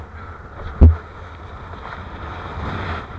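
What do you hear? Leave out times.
Strong wind buffeting a kitesurfer's camera microphone, over the rush of a board planing across choppy water.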